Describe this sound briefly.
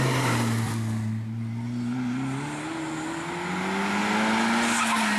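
Volkswagen Golf hatchback driven hard through tight bends: the engine note climbs and falls over and over as it accelerates, shifts and brakes, with tyres squealing in the corners. The sound breaks off abruptly a few times where shots are cut together.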